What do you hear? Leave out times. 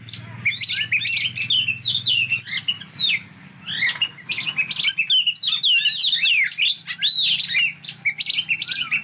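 Greater green leafbird (cucak ijo) and oriental magpie-robin (kacer) singing back and forth in a dense, rapid, unbroken stream of chirps, whistles and harsh squawky notes.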